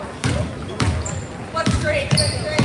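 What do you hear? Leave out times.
A basketball bouncing on a gym's hardwood floor during play, amid shouted voices from players, coaches and spectators, echoing in a large gymnasium.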